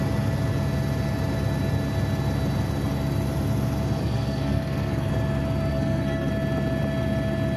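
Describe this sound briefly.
Helicopter in flight, heard from inside the cabin: a loud, steady drone of rotor and engine with a constant whine on top.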